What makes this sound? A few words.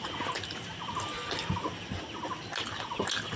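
chicken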